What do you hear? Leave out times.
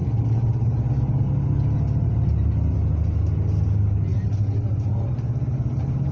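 Steady low drone of an airport shuttle bus's engine and running gear, heard from inside the cabin while it drives across the apron. Faint passenger voices murmur underneath.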